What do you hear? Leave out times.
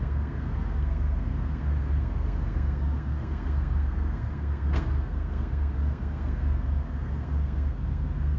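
Deep, steady drone of ship diesel engines as a bunker tanker moves off under power, with a few faint ticks.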